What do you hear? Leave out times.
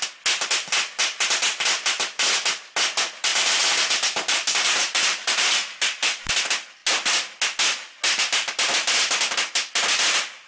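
A long string of firecrackers going off on the ground in a rapid, unbroken crackle of sharp bangs.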